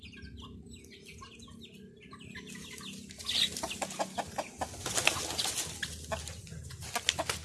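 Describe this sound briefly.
Chickens and chicks feeding from a pile of mash on cardboard: many quick pecking taps, clucking and some wing flapping.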